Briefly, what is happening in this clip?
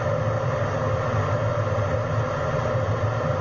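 Steady drone of jet engine and airflow inside a fighter jet's cockpit, with a thin, high, steady whine over it.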